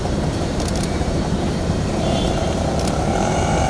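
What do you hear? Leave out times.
Steady low outdoor rumble, of the kind PANN files under vehicles.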